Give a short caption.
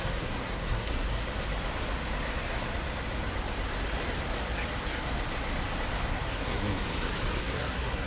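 Road traffic on a wet city street: a steady low rumble of cars.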